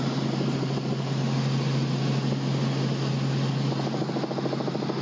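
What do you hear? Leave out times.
Helicopter in flight, heard from inside the cabin: a steady, unbroken low hum from the engine and rotor under a constant rushing noise.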